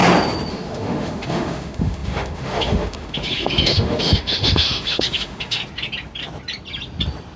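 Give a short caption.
A flock of Java sparrows chirping, with wings fluttering, over scattered clicks and low thumps.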